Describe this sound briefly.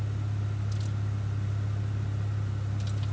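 Cadillac ATS-V's twin-turbo V6 idling at a standstill, a steady low drone heard from inside the cabin.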